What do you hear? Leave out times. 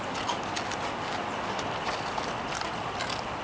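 A dog rooting for crumbs inside a crisp packet, the packet and the plastic carrier bag around it crinkling in irregular crackles as it noses and licks.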